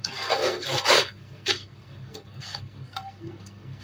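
Slotted metal spatula scraping and tapping against a nonstick frying pan as doughnut fritters are turned in melted sugar to glaze them. There is a long scrape in the first second, a shorter one a little later and a few light taps, over a steady low hum.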